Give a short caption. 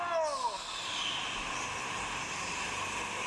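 Go-kart engines heard onboard.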